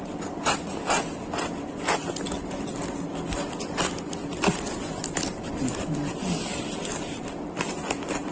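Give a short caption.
Paper packaging being handled and unwrapped: rustling and crinkling with scattered sharp crackles and taps.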